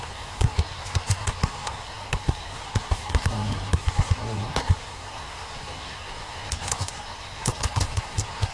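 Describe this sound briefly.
Computer keyboard keys clicking in irregular runs of typing, some keystrokes louder than others, over a steady low hum.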